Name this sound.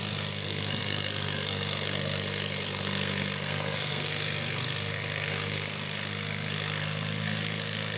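tractor engine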